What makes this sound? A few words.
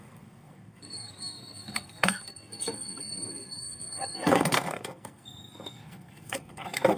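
handling noise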